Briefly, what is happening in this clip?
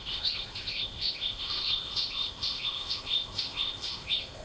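Birds chirping.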